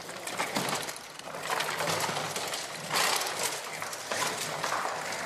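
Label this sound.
robot motor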